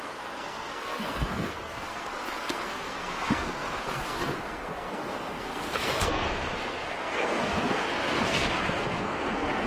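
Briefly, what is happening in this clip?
Water splashing and rushing around a kayak being paddled, with irregular splashes over a steady wash and wind noise on the microphone.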